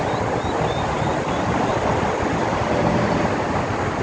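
Wind rumbling on the microphone as a steady noisy wash, with a few faint high chirps in the first second or so.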